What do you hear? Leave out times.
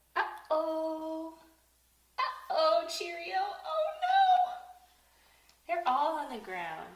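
Wordless vocal play between a toddler and a woman copying his sounds: three drawn-out sung tones, the last sliding down in pitch.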